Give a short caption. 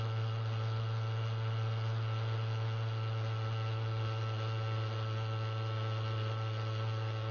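IGEBA TF35 pulse-jet thermal fogger running steadily with a loud, deep, even buzz while its fuel dosage nozzle is being set.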